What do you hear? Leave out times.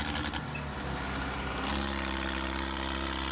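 Mahindra Arjun 605 DI tractor's diesel engine labouring under heavy load as it pulls a loaded trolley out of sand, its rear tyre spinning.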